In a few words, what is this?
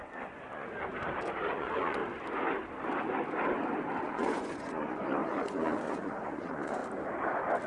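jet aircraft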